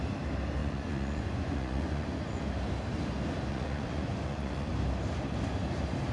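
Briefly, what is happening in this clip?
Autorack freight cars rolling past.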